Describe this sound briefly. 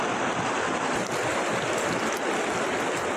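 Steady, loud rushing of water, like a fast mountain stream.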